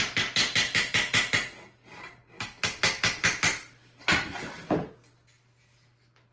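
Small hammer tapping the thin-gauge metal flange of a cockpit capping on a small bench anvil to flatten out its dents. The light strikes come about six half a second in two quick runs, with a louder knock about four seconds in, then it stops.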